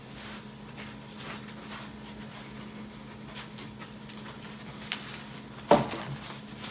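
Low steady hum with faint small ticks. About five and a half seconds in comes one short vocal sound that falls sharply in pitch, then a fainter one.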